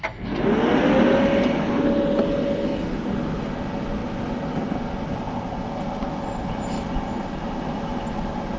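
YesWelder Firstess MP200 plasma cutter powered up: its cooling fan spins up, the hum rising in pitch over about a second, then runs at a steady hum with a constant rush of air.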